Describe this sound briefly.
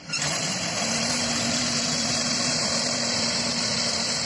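Yanmar combine harvester running, a steady engine and machinery drone. The sound shifts abruptly a few times, with the engine note steady between the changes.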